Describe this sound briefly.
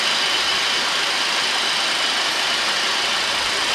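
Steady flight-deck noise of a Boeing 737-800 on final approach in landing configuration, gear down and flaps 40: an even rush of air and engine noise with a faint, steady high whine.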